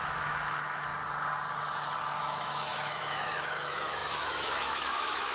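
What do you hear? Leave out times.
Freightliner Cascadia semi-truck passing by with a steady engine and tyre rush.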